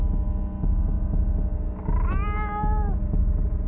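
A cat meows once about two seconds in: a drawn-out call that rises at first and then holds for about a second. Under it runs a steady low drone with regular ticking.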